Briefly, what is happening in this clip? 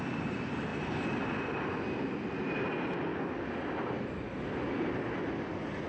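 Boeing 747-400's four Pratt & Whitney turbofans at takeoff thrust as the jet lifts off and climbs out.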